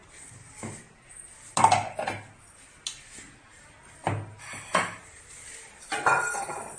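Steel mixer-grinder jar handled on a kitchen counter: ingredients dropped in and the lid pressed on, giving about six separate knocks and clinks of metal, the loudest about one and a half seconds in.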